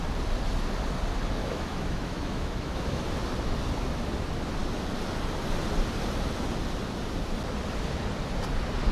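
Ocean surf: a steady wash of breaking waves with a low rumble of wind, swelling slightly near the end.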